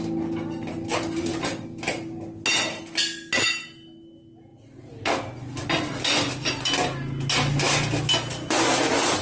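Irregular sharp metallic taps and clinks of a chipping hammer striking a welded steel plate, knocking slag off the weld, coming thick and fast in the second half.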